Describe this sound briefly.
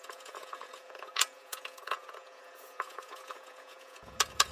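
A few light clicks and knocks as hands work soft dough in a glass bowl.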